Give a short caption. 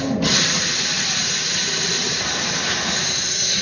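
Laser cutting machine's assist gas hissing steadily through the cutting nozzle as it cuts a pattern into a round metal tube turned by a rotary chuck.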